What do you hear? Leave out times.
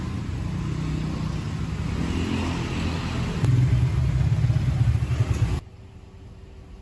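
Road traffic.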